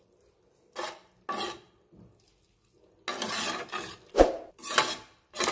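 A metal spoon stirring spaghetti in milk in a metal pot, scraping the pot in a series of short strokes. There is one sharp knock about four and a half seconds in.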